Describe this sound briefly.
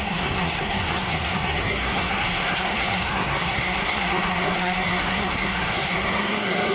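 Electric motors and propellers of an FPV quadcopter, picked up by its onboard camera.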